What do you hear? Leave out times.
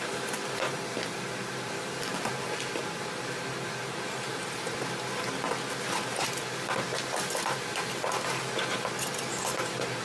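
Hard plastic parts clicking and clattering on a tabletop as small black plastic motor units are handled and fitted onto a plastic chassis plate: irregular sharp clicks, busiest in a few flurries, over a faint steady hum.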